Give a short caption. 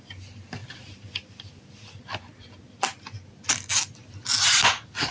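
A plastic Blu-ray case and its cardboard slipcover being handled.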